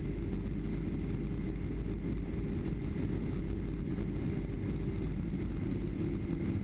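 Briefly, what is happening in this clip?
Steady cabin noise of a Boeing 757-200 in descent: a deep rumble of engines and airflow, with a faint high whine throughout.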